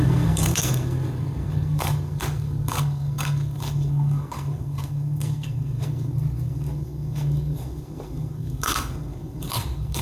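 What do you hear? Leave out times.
A person biting and chewing crunchy raw food close to the microphone, with irregular sharp crunches.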